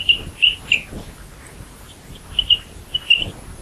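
Marker pen squeaking faintly on a whiteboard as words are written: a series of short, high chirps, four in the first second and a few more later on.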